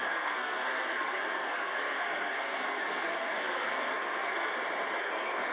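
Antonov An-225's six Progress D-18T turbofan engines running at taxi power: a steady jet hiss with a faint whine, easing slightly near the end.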